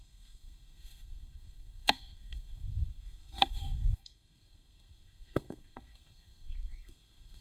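Three sharp knocks of kitchen work, spread over a few seconds, over a low rumble that cuts off suddenly about three and a half seconds in.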